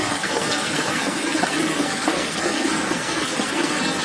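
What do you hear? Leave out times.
Steady rushing of flowing water, like a stream.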